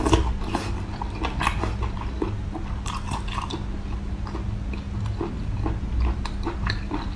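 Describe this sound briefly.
Close-up eating sounds: a person biting and chewing cooked octopus.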